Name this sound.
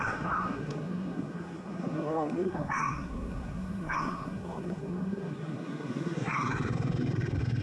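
dog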